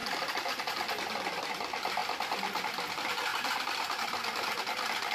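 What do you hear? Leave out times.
A fast, even rattle of clicks that runs on without a break, with the voices of a crowd faintly underneath.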